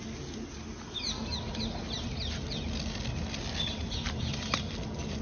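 Short, high chirping calls, each falling in pitch, several a second, over a steady low hum.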